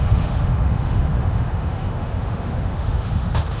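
Wind rumbling on the microphone, with the faint whine of a 30 mm electric ducted fan falling in pitch over the first second as it spins down for a glide landing. A brief scratchy rustle comes near the end.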